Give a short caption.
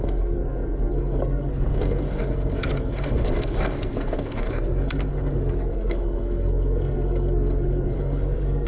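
Car engine running steadily at low speed, heard from inside the cabin as the vehicle drives a rough dirt track, with a few sharp clicks and rattles from the cabin as it jolts.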